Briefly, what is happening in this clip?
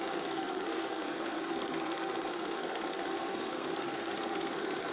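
Film projector running, a steady mechanical sound with a constant hum that does not change across the cuts in the footage.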